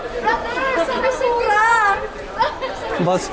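Speech only: people talking and chattering, with one voice wavering up and down in pitch about one and a half seconds in.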